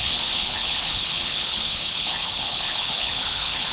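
Kettle on a wood fire at the boil, steam hissing steadily out of it.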